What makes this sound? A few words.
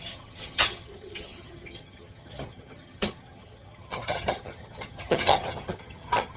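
plastic bag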